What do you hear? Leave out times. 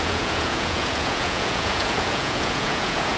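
Steady rushing noise of gusty wind and light rain as a thunderstorm moves in.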